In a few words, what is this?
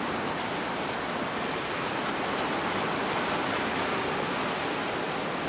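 bird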